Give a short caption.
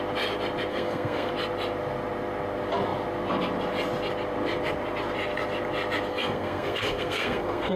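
Steady electrical hum with faint knocks and rustling from a person moving on all fours across a carpeted floor.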